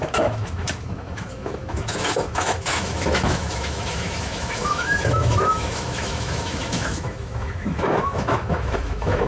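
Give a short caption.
Kitchen handling noise: scattered knocks and clinks of dishes and cookware.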